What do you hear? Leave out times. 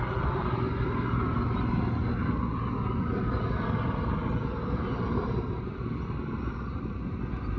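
Helicopter flying in to land.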